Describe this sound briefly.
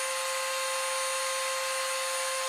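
Dremel rotary tool in a router attachment running at high speed with a steady high whine.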